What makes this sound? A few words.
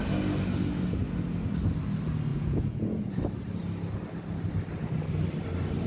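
vehicle engine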